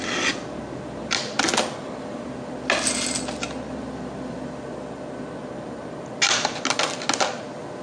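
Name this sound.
coffee beans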